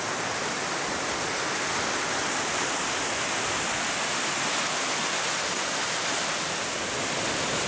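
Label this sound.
waterfall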